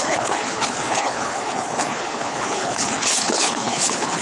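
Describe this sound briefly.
Footsteps and scuffs on pavement, with scattered light clicks and knocks.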